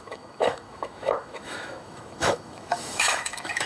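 Handling of a small wooden box with a metal hand tool: several short wooden knocks and clicks under a second apart, with a louder scrape about three seconds in as the box is moved on the bench.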